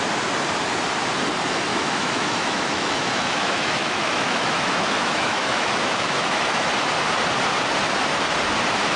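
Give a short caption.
Colorado River rushing through a riffle.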